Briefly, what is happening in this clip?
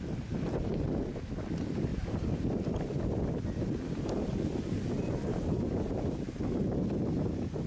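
Wind buffeting the microphone of a camera carried on a moving bicycle: a steady low rumble.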